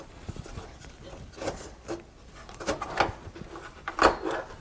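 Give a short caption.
1968 Ford Torino shifter plate with new spring hold-down clips being fitted down into its console: a few light knocks and clicks with some rubbing.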